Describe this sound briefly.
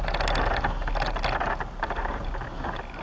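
Jeep Wrangler driving over a rough dirt trail: a steady low engine and drivetrain rumble with frequent irregular clattering and rattling over the bumps.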